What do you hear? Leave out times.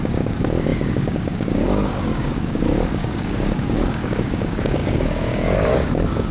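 Trials motorcycle engines running and blipping at low revs as the riders move off together, picked up by a camera mounted on one of the bikes.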